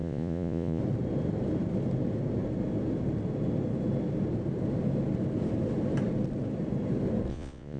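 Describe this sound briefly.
Cabin noise of an Airbus A330-300 landing and rolling out on a wet runway: a steady deep rumble from the engines and rolling.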